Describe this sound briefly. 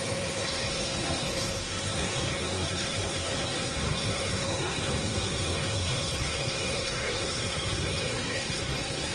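Cox .049 Sure Start glow engine swinging a 5x3 propeller: a few clicks as the prop is flipped by hand.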